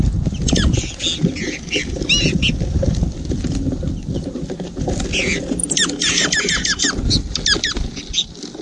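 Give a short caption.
Small birds feeding on a seed-strewn feeder tray right at the microphone: steady pecking, scratching and tapping on seed and snow.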